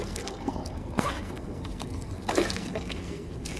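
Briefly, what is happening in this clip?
Water splashing and trickling as a carp is let out of a landing net and the wet net is handled at the water's edge.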